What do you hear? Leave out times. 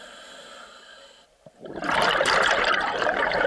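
Scuba diver breathing through a regulator underwater.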